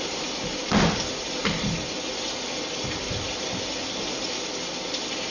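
Steady hiss of falling rain. A sharp knock comes about a second in, with a softer one shortly after.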